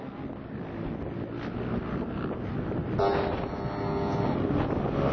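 Pit-lane ambience of racing motorcycle engines with wind on the microphone, fading up. About three seconds in, one engine's note comes through loud and clear over the general rumble.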